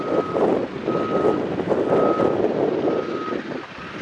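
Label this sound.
reversing alarm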